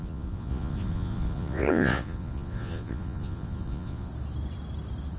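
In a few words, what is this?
human groan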